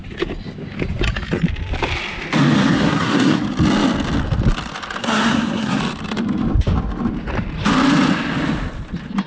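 Feed pellets poured from a plastic bucket into a plastic feed trough: a loud rattling pour in three spells, the longest about two and a half seconds in. A few light knocks come before the pour.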